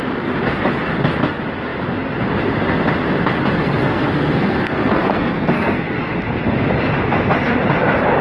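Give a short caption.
Express passenger train running at speed, heard from inside a carriage: a steady rumble and rattle of the wheels on the track, with scattered sharp clicks.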